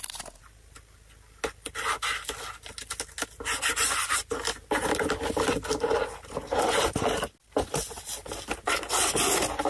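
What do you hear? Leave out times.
Masking tape and paper pages being handled as tape is smoothed along a book's spine.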